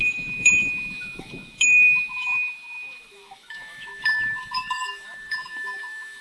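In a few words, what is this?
cattle bells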